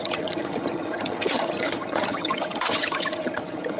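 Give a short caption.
Steady faint hum of a small electric motor aboard a fishing kayak, with many scattered sharp clicks and knocks of gear being handled.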